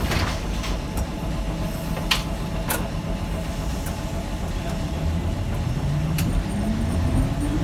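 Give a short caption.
Hankai Tramway tram running along the track, heard from inside near the front: a steady low rumble with a few sharp clicks.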